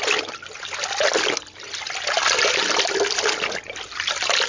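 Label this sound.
water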